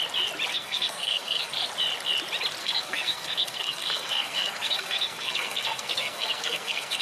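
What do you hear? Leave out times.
Nature ambience: a steady rush like running water.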